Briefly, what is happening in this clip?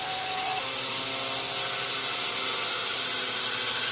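Belt grinder running, its abrasive belt grinding the steel bevel of a knife blank held in a bevel grinding jig.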